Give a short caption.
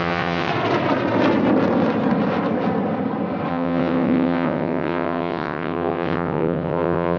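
Loud jet noise from Red Arrows BAE Hawk T1 jets flying past, a continuous rushing roar with a sweeping, phasing quality as the aircraft move overhead.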